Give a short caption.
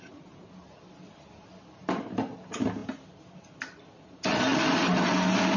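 Clicks and knocks of a steel mixer-grinder jar being lidded and set onto its base.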